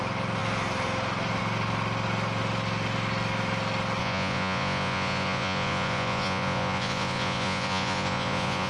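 Engine running steadily at a constant speed, with a steady whine above its low hum.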